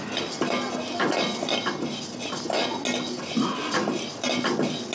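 Split Bengal gram (chana dal) being poured into a heavy-bottomed metal kadai and stirred dry with a slotted metal spatula. Irregular scrapes and clinks of metal on metal come through, with the dry lentils rattling over the pan.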